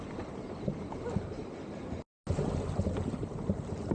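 Wind buffeting the microphone of a camera on a tandem surfski, over the splash and slap of water and paddle strokes against the hull. The sound cuts out for a moment just before two seconds in, then resumes.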